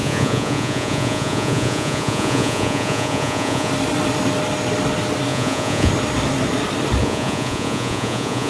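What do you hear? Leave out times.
Vacuum cleaner running steadily while hoovering a Newfoundland dog's thick coat.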